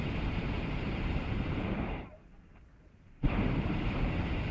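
Hot-air balloon's propane burner firing in blasts: a steady rushing blast cuts off about two seconds in, and after a second's pause the burner fires again with a sudden start.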